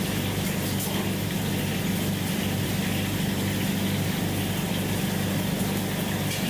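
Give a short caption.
Chicken deep-frying in a wok of hot oil: a steady sizzling and bubbling over a low steady hum, with a few light clinks of the metal skimmer.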